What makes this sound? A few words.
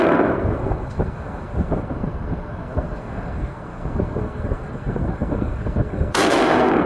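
rifle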